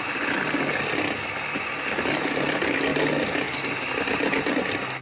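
Electric hand mixer running steadily, its beaters whipping egg and sugar in a stainless steel bowl, a constant motor hum under a dense rattle of the beaters against the steel. This is the whisking of eggs and sugar to a fluffy foam for a sponge cake. The sound breaks off briefly near the end.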